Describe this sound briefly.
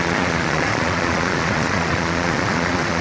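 Neelum River rapids rushing over boulders: a steady, loud wash of white water.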